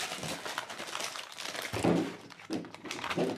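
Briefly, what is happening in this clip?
Crinkly plastic wrapper being crumpled and peeled off a small toy package, a dense run of quick crackles.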